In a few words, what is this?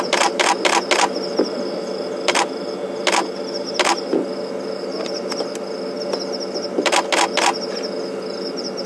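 camera shutter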